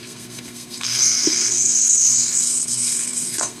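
Angled makeup brush brushing powder bronzer: a soft, high hiss that starts about a second in and lasts a couple of seconds, followed by a single sharp click near the end.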